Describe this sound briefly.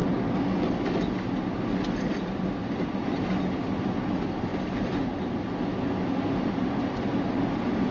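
Steady drone of a vehicle driving along a city road, engine and tyre noise together, with a few short clicks or knocks now and then.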